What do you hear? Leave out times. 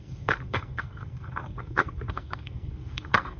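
Hard plastic toy kitchen pieces being handled.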